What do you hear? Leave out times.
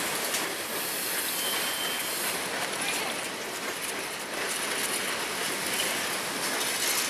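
Freight cars (double-stacked containers and autoracks) rolling past on the rails with a loud, steady rumble of wheels on track. A couple of brief, high wheel squeals cut through the noise.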